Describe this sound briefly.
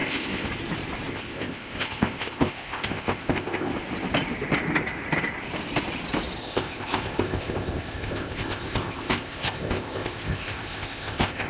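Diesel-hauled passenger train heard from an open coach window as it pulls away behind a Class 47 locomotive: steady running noise with an irregular clatter of wheels over rail joints and pointwork, and the Class 47's Sulzer diesel engine working under power ahead.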